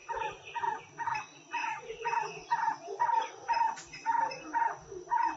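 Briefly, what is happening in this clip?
A faint animal call.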